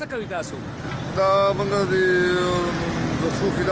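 Roadside traffic noise, a steady low rumble of vehicles, with people's voices. In the middle there is one long, steady, pitched tone lasting about a second and a half that sinks slightly as it ends.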